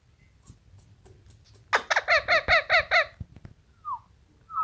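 Rose-ringed (Indian ringneck) parakeet calling. After a couple of seconds of faint ticking it gives a rapid run of about eight short, sharp repeated notes, then a single short falling note and a wavering whistle near the end.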